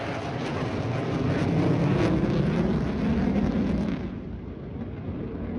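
Two fighter jets passing low overhead: a loud crackling jet roar whose pitch drops as they go by, then dulls and fades about three and a half seconds in.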